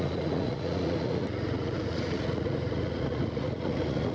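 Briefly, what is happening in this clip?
Honda Crosstourer motorcycle's V4 engine running steadily at cruising speed, under wind and road noise.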